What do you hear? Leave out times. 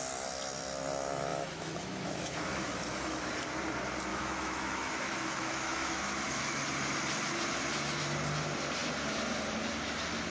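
Street traffic.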